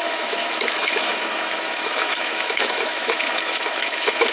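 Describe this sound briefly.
Close-up eating sounds: scattered small clicks and taps of metal chopsticks and a fork against a glass plate, with soft chewing in between.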